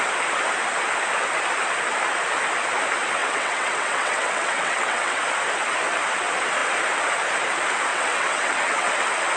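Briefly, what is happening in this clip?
Steady heavy rain: an even, unbroken hiss with no separate drops or gusts standing out.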